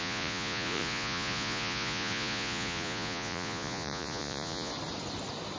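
Water rushing through a watermill's wooden sluice and race, a steady hiss that fades slightly near the end.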